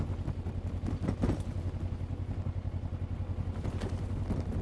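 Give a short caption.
Kawasaki Versys-X 300's parallel-twin engine running steadily on a dirt trail, with several sharp knocks and clatter as the bike goes over rough ground.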